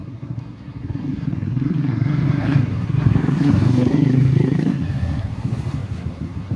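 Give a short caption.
A motor vehicle's engine passing by.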